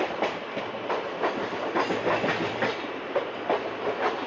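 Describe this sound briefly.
Karnataka Sampark Kranti Express coach running at speed: the wheels clatter over rail joints and points in repeated clusters of sharp clicks over a steady rushing noise.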